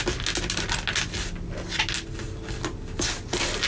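Small wooden jigsaw puzzle pieces clicking against each other and the tabletop as they are picked through and sorted by hand: a run of light, irregular taps.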